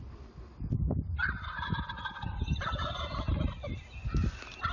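Wild turkey toms gobbling, a rattling call starting about a second in and repeating twice more, over low buffeting noise.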